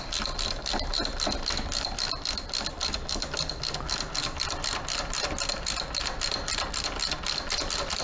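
Socket ratchet wrench clicking rapidly and evenly as it is worked back and forth.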